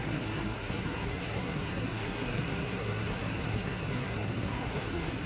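Steady low machinery hum, continuous and even, with faint rustling of paper pages being handled.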